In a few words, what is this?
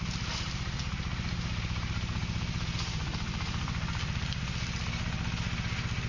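mower engine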